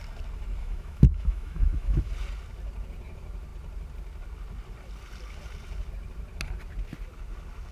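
Steady low rumble of wind and water on an action camera's microphone aboard a sportfishing boat at sea, with a few knocks, the loudest about a second in.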